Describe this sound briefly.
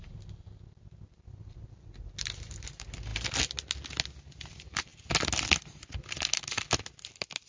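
Plastic shrink wrap on a vinyl LP sleeve being torn open and peeled off by hand, crinkling in a series of separate bursts with short pauses between.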